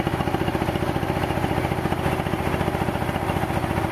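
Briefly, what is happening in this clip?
Tracked mini combine harvester running steadily under load as it cuts and threshes standing rice, its engine and working mechanism making an even, continuous drone.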